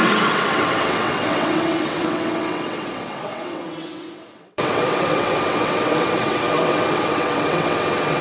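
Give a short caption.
Automatic hole-drilling machine for plastic pipe running.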